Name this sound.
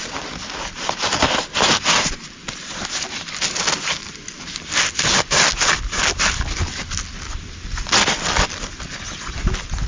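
hose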